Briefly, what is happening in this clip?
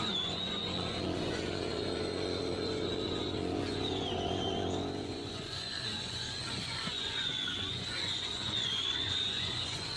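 Hand-held electric angle grinder running with a high whine that dips in pitch several times as the disc is pressed against the fiberglass hull. It is roughing and cleaning the edges so that the fiberglass glue will bond.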